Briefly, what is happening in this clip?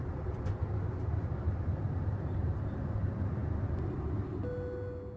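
Steady low cabin roar of an Airbus A321 in flight: engine and airflow noise heard inside the cabin.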